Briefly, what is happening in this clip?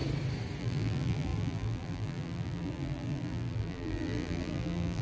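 City street traffic: a steady low rumble of road traffic.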